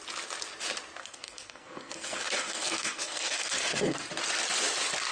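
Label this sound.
plastic bag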